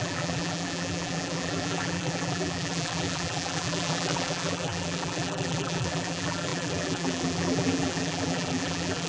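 Small electric cream separator running steadily, a continuous whirring hum, as it separates cream from raw cow's milk while more milk is poured into its bowl.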